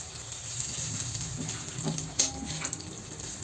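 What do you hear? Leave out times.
Fish curry simmering in a frying pan as a wooden spatula stirs it.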